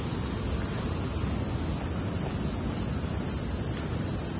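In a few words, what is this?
insects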